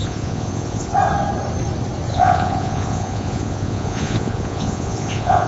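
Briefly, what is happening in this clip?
Eight-week-old standard poodle puppies making faint, short yips and whimpers as they wrestle in play.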